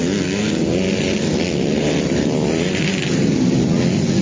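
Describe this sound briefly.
Several modified underbone race motorcycles revving hard, engines rising and falling in pitch over one another as the riders open and close the throttle.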